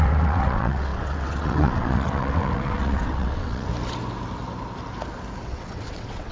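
Wind buffeting the microphone over choppy water, strongest in the first couple of seconds and easing off, with a few light clicks, one near the end.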